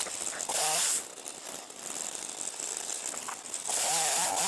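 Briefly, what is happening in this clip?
Ryobi 38cc two-stroke gas chainsaw (RY3818VNM) revving up in bursts as it cuts through branches, falling back to a lower run between cuts.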